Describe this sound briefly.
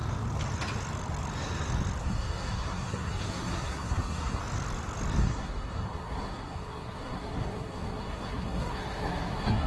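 Rental bicycle being ridden along a concrete path: wind buffeting the front-mounted camera's microphone over tyre noise, with frequent small clicks and rattles from the bike.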